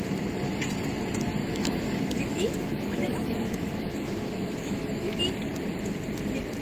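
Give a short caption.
Steady cabin noise of an Airbus A320-family jet's engines at taxi power, heard from inside the cabin.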